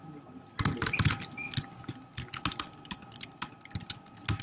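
Typing on a computer keyboard: irregular, quick keystroke clicks, starting about a second in.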